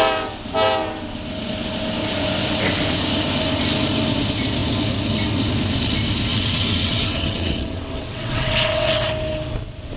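Diesel freight locomotive sounding two short horn blasts, then running loudly as it passes close by, followed by freight cars rolling past. A steady tone swells briefly near the end.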